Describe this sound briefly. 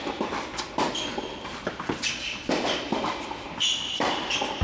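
Tennis rally on an indoor hard court: sharp pops of racket strikes and ball bounces, with sneakers squeaking on the court surface several times and quick shuffling footsteps.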